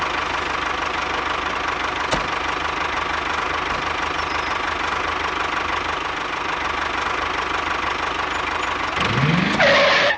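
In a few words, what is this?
tractor engine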